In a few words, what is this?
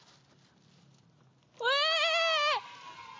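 cry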